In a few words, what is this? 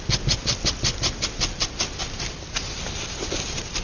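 badger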